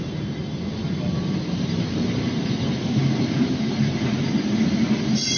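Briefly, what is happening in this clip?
Vintage wooden tram rolling along its rails, heard from inside the car.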